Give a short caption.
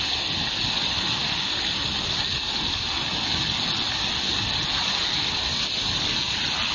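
Chunks of meat sizzling in hot fat in a cast-iron kazan over a wood fire: a steady, even hiss, strongest in the high pitches.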